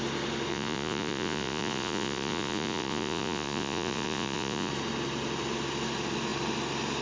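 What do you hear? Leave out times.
Fire engine's motor running steadily at high revs to drive its pump during a pump test, a constant loud drone with no change in pitch.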